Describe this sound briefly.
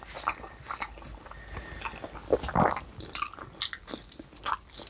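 Close-miked sounds of a person eating rice and curry by hand: fingers mixing and squeezing rice on the plate, with chewing and mouth noises coming in scattered, irregular bursts.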